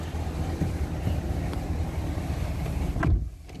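Ford 6.7-litre Power Stroke V8 diesel idling with a steady low rumble. A little past three seconds in comes one loud thump, the driver's door shutting, after which the engine sounds much quieter and muffled.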